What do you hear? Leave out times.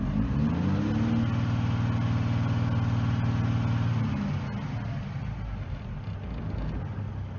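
Cummins L10 inline-six diesel engine running: idling.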